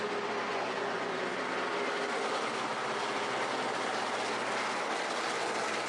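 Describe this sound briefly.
Renfe class 319 diesel locomotive hauling a container freight train.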